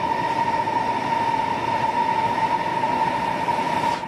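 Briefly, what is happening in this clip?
Siemens Velaro CRH3C high-speed electric train pulling away.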